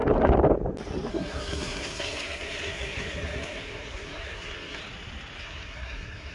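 Wind buffeting the microphone: heavy low rumbling gusts for about the first second, then a steadier, lighter wind hiss.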